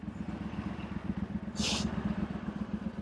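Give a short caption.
Motorcycle engine idling steadily while stopped.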